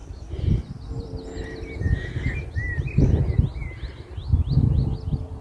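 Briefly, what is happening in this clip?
Wild birds singing.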